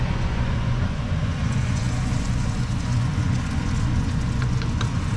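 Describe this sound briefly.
Waffle batter sizzling on a hot round waffle iron.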